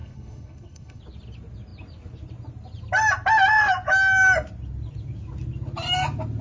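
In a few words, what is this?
rooster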